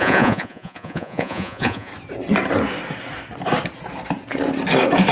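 Cardboard alarm-clock box with a plastic window being handled and turned over, giving irregular rubbing, scraping and knocking, loudest about half a second in.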